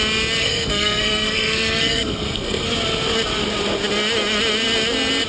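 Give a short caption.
Two-stroke racing kart engine heard on board at speed, revs climbing in long rising glides along the straights and dropping back into each corner, over and over.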